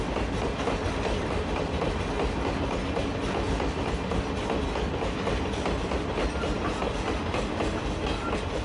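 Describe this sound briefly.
Freight train of Woki 100 limestone hopper wagons rolling past, with wheels clacking rhythmically over the rail joints.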